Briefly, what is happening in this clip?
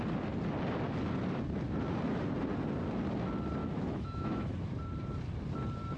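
Wind buffeting the microphone.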